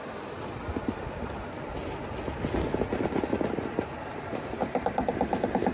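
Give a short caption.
Axial SCX6 1/6-scale RC rock crawler working its way up rock, its tyres and drivetrain scraping and clicking.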